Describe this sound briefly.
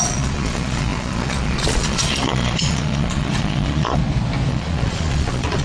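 Irregular metal clinks and ticks from a hand wrench on bolts while electric scooter parts are bolted together, over a steady low hum.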